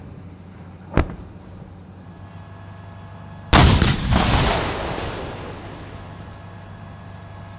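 Large-calibre main gun of a tracked armoured vehicle firing a single zeroing shot about three and a half seconds in: a loud boom with a long rumbling echo that dies away over about two seconds. A smaller, sharp crack comes about a second in.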